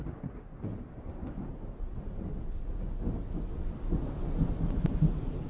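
Low rumble like distant thunder with a hiss of rain, fading in from silence and growing steadily louder.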